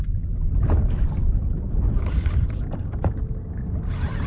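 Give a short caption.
Wind on the microphone and choppy water slapping against the hull of a bass boat.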